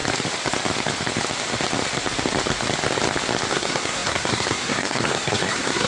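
Rain falling steadily, a dense, even crackle of many small drops.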